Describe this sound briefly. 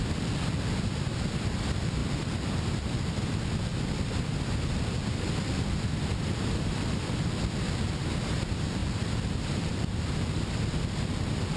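Steady rush of airflow buffeting a wing-mounted camera on a glider under aerotow, an even roar of wind noise with no breaks.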